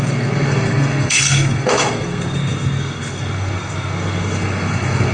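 Metal kitchenware clinking twice, about half a second apart, roughly a second in, the first strike ringing briefly, over a steady low hum.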